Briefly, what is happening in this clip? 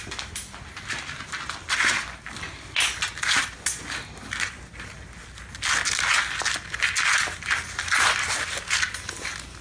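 Irregular scratching and clicking from a bearded dragon's claws scraping against the wire pen panels and the tile floor.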